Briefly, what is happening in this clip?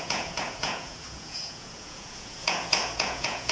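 Kitchen knife chopping vegetables on a plastic cutting board.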